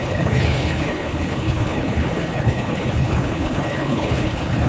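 Steady gym background noise: a constant hiss and hum like ventilation or air conditioning, with a faint steady high tone running through it.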